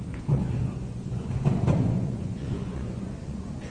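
Horse's hooves thudding on the sand footing of an indoor arena while cantering, with a heavier thud about half a second in and a louder cluster of thuds around two seconds in.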